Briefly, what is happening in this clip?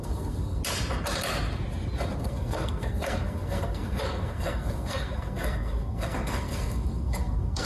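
Small socket wrench with an 8mm socket clicking in quick runs as the rear rack bolts are turned in and tightened.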